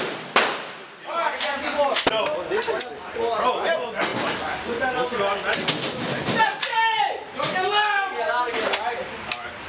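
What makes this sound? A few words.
machine gun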